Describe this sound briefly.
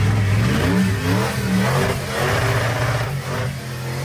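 Off-road 4x4's engine revving, its pitch falling and rising several times.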